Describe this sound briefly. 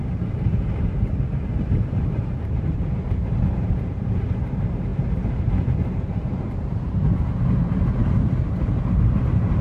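Steady low rumble of a car driving on the highway, heard from inside the cabin, mixed with noise from strong wind.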